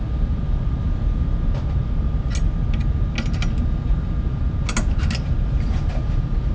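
Scattered light metallic clicks and ticks of a hand tool turning the eccentric nut on a Gigabot 3.0 bed-frame wheel. The wheel is being adjusted to sit snugly against the aluminium frame rail. The clicks come irregularly over a steady low background hum, and the loudest comes about four and a half seconds in.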